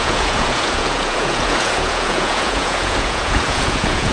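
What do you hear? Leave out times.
Fast, shallow mountain stream rushing over rocks: a steady rush of water, with some wind buffeting the microphone.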